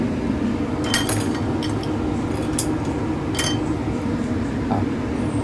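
A few sharp metal clinks as a wire-mesh skimmer knocks against a stainless-steel cooking pot, over a steady low hum.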